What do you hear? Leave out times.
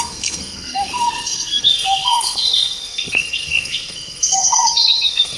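Forest bird calls.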